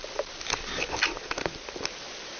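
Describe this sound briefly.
Underwater ambience: a steady hiss.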